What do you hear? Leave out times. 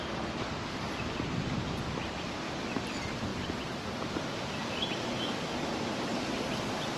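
Outdoor ambience.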